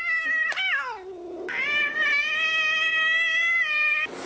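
White cat yowling, with two drawn-out calls: the first wavers and breaks off about a second in, and the second is held at a steady pitch for over two seconds. It ends in a short breathy hiss near the end.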